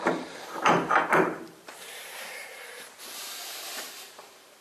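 Heavy old wooden door being handled: a few sharp wooden knocks and clunks about a second in, followed by a faint steady hiss.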